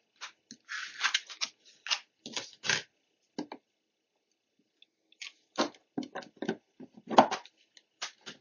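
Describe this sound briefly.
Crafting handling noise on a cutting mat: short rustles and scrapes of paper being pressed and rubbed down by hand and with a plastic scraper.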